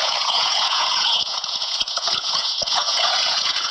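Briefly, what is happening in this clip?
Gift wrapping being crinkled and torn as a present is opened: a dense, continuous rustle with many small crackles.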